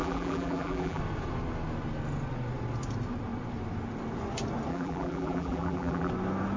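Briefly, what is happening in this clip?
Nissan R35 GT-R's twin-turbo 3.8-litre V6 heard from inside the cabin at speed on a race track, over steady tyre and road noise.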